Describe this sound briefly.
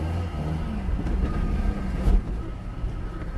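Fiat Panda 4x4 engine running as the car crawls along a rough dirt track, heard from inside the cabin, its revs rising and falling. A few sharp knocks from the car jolting over bumps.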